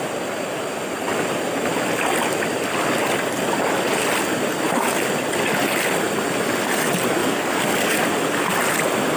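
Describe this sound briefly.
River water rushing over rocks, a steady noise that grows a little louder.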